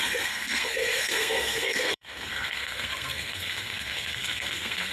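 Goat boti curry frying in a metal wok over a wood fire: a sizzling hiss with the scrape and clatter of a metal spatula stirring it. About two seconds in, the sound drops out for an instant and a steadier hiss carries on, with fewer scrapes.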